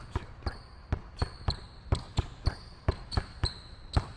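A basketball dribbled hard and fast on a hardwood gym floor, about three to four bounces a second, worked through crossovers and between-the-legs dribbles.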